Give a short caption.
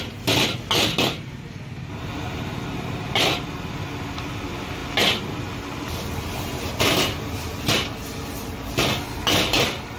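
Metal utensil clanking against a pan, sharp irregular strikes, some in quick runs, over a steady low hum.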